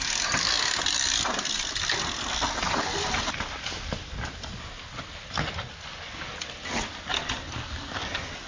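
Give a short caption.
Mountain bikes passing one after another on a dirt trail: freewheel hubs ticking, chains rattling and tyres running over loose soil.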